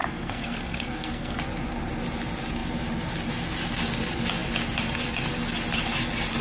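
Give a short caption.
Beef sizzling on a yakiniku grill.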